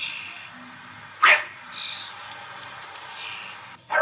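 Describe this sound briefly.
Small dog barking: three short, sharp barks.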